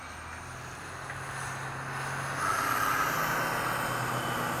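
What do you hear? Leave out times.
Diesel engines of Caterpillar wheel-tractor scrapers driving past.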